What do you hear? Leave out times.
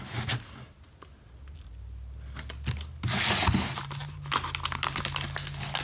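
Paper wrapping being torn and peeled off the top of a small firework cake, with crinkling and handling of the cardboard box.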